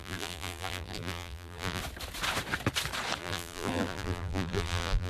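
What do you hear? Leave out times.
Crunching and scraping of boots and snowshoes in crusty spring snow, mixed with clicks and rustles of snowshoe bindings and packs being handled.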